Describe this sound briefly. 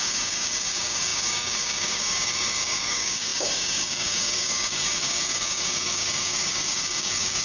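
Electric tattoo machine buzzing steadily as its needle works into the skin, breaking off briefly a few times.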